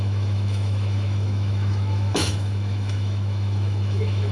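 A steady low hum with one sharp knock or clink about two seconds in.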